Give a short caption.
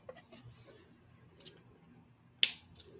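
Copic marker working on drawing paper: faint scratchy strokes and light ticks of the tip.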